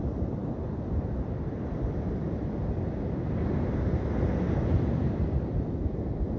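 Sea surf washing onto a sandy beach, mixed with wind buffeting the microphone; the wash swells a little louder about halfway through.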